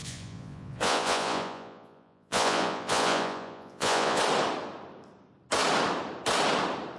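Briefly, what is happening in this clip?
Pistol shots fired in quick pairs, ten shots in all, each ringing out with a long echo off the walls of an indoor range.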